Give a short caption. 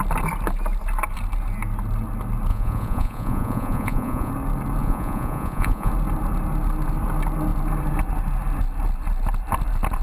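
Bicycle rolling along with a handlebar-mounted GoPro: a steady rumble and wind noise on the microphone, with occasional sharp knocks and rattles from bumps.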